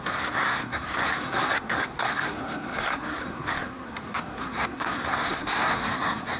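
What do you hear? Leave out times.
A stick of white chalk scratching and rubbing across a toned canvas panel in many short, irregular strokes, sketching the outline before painting.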